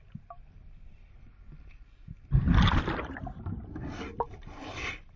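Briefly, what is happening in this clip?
Scuba diver's breathing heard underwater.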